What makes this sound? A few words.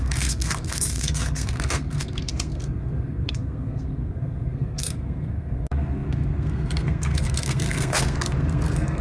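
snack wrapper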